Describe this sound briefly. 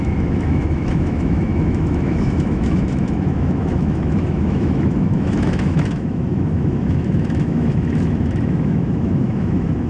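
Cabin noise aboard an Airbus A380 moving on the ground: a loud, steady low rumble from its Engine Alliance GP7270 engines and wheels.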